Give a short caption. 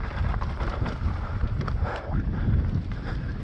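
Mountain bike riding fast down a dirt singletrack: wind rushing over the camera microphone with the rumble of knobby tyres on dirt, and frequent rattles and clicks from the bike over roots and rocks.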